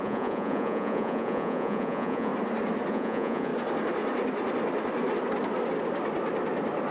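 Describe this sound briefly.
Miniature railway train running along a raised model-engineering track, heard from aboard: the steady running noise of its wheels on the rails.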